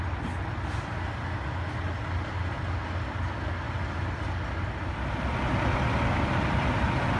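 Semi-truck diesel engine idling, a steady low rumble that grows a little louder about two-thirds of the way in.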